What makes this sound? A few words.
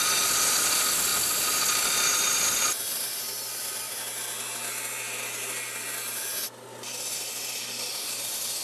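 belt grinder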